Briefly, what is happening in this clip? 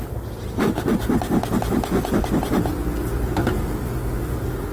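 Wooden hive frames being pushed and scraped against each other and the hive box by hand.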